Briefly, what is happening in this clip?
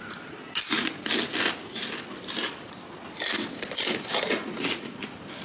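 Crisp pani puri (golgappa) shells crunching and crackling as they are bitten and chewed, in a string of separate crunchy bites with softer chewing between.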